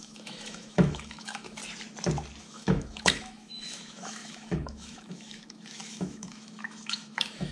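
Hands squishing and rubbing a wet marinade into pork ribs in a stainless steel bowl: irregular wet slaps and squelches, a few of them sharper than the rest.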